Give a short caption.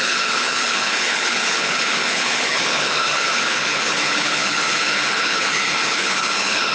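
Castel CNC horizontal boring mill with a 130 mm spindle, running under power. It makes a steady machine sound: several held tones over a broad hiss.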